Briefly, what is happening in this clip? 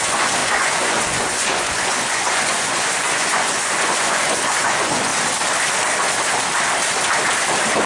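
Hailstorm: hailstones pelting down thickly, a steady, dense patter of countless small hits.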